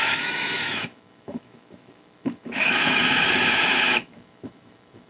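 Power drill boring a shallow recess into wood to deepen the seat for a recessed keyhole hanger. It runs in two bursts, about a second and then about a second and a half, with a few light knocks in between.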